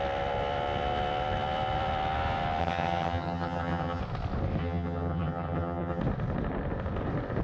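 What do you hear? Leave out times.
Superbike engine running on the move.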